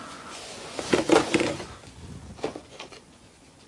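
Small plastic action-figure hands clicking and rattling as they are picked out of a plastic tray: a cluster of clicks about a second in, then a few lighter clicks near the three-second mark.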